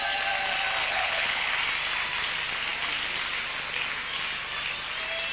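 Arena crowd applauding after a point, with a few shouts. The applause starts suddenly and slowly dies down.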